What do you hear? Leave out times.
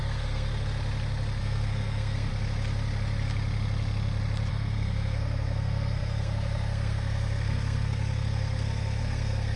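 John Deere 26G mini excavator's diesel engine running steadily.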